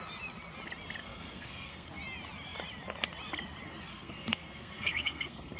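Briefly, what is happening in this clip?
Many birds calling together in rapid, repeated chirps, with a few sharp clicks.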